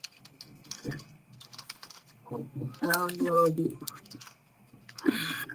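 Typing on a computer keyboard: a run of quick, light key clicks. A short stretch of voice interrupts it a little past the middle, and it is the loudest sound.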